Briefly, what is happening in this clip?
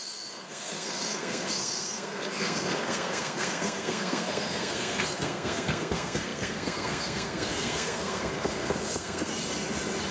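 Railway tank cars of a long freight train rolling past close by: a steady noise of wheels clattering on the rails, with brief high-pitched wheel squeals coming and going.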